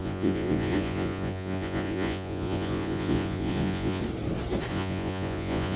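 Scratch-off lottery ticket being scratched by hand: a run of quick, faint scraping strokes across the card's coating.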